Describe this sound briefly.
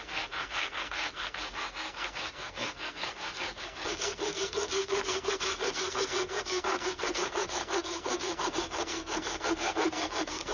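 A hand saw cutting green wood in bouts of steady back-and-forth strokes.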